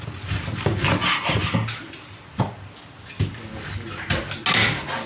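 Kitchen knife chopping cutlass fish into pieces on a wooden cutting board: a few separate sharp knocks of the blade striking the board, the loudest near the end.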